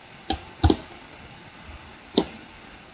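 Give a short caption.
Computer mouse button clicking.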